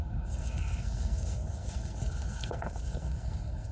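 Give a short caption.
Soft crumbling and rustling of potting soil being rubbed and shaken off a chilli plant's root ball by hand, over a steady low rumble.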